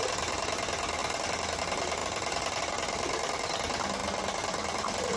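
Clockwork timer of a pop-up shape-matching game (Perfection-style) ticking rapidly and evenly as it runs down while the pieces are being fitted.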